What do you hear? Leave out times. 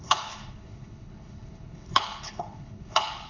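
Kitchen knife cutting broccoli florets on a plastic cutting board.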